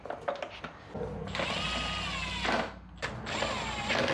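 Cordless drill/driver running in two short bursts, the first about a second and a half long and the second under a second, its whine dropping in pitch as each run ends. It is driving fasteners as the pressure washer's engine cover goes back on. A few light knocks of handling come before the first run.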